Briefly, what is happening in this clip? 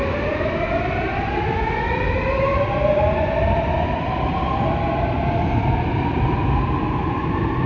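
A Seoul Subway Line 7 electric train pulls out of the station.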